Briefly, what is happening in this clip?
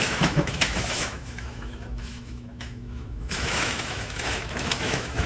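Crumpled brown kraft packing paper rustling and crinkling as it is handled and pulled aside inside a cardboard box.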